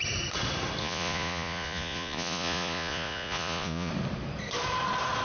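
Badminton rally: rackets striking the shuttlecock about once a second, five sharp hits, with court shoes squeaking on the floor, one longer squeak near the end.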